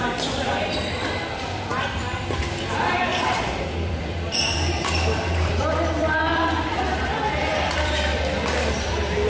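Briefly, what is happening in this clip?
Badminton rally echoing in a large indoor hall: repeated sharp racket strikes on the shuttlecock and players' footfalls on the court, over a steady murmur of background voices.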